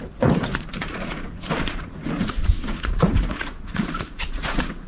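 Footsteps on a raised metal-grate walking boardwalk, with a sharp knock about half a second in and steps following at a walking pace. A steady, high-pitched insect drone runs behind them.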